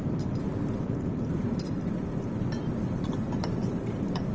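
Steady low background rumble, with a few faint, light clinks as a glass slide rack on a metal hook is lowered into a glass Coplin jar of OG-6 Pap stain.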